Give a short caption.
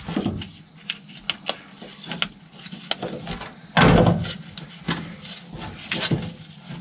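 Hands working through a truck's wiring harness and plastic wire loom: irregular clicks, knocks and short rustles of wires, loom and connectors being moved and pulled.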